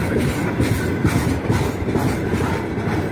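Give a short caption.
A long freight train of open gondola wagons rolling past close by: a steady rumble of wheels on the rails, with the clickety-clack of the wheelsets running over the rail joints.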